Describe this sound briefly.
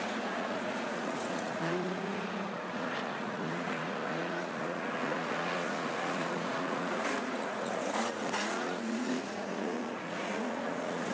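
Several street stock sedans racing on a dirt oval: a pack of car engines revving up and down together, rising and falling as the cars go through the turns.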